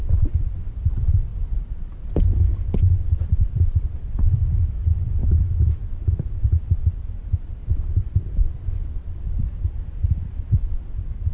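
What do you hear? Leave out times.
Uneven low rumble of wind buffeting the microphone, with scattered light clicks and knocks.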